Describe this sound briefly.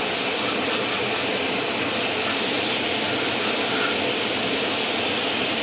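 Airbrush spraying primer: a steady hiss of compressed air, its highest part wavering up and down.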